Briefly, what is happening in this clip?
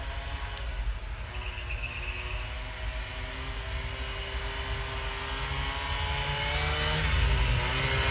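Two-stroke Ski-Doo snowmobile engine approaching, getting steadily louder.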